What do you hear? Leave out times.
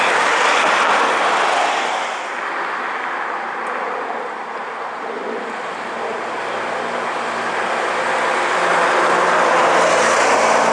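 Double-decker buses and cars driving past one after another, each pass a swell of engine and tyre noise that rises and fades.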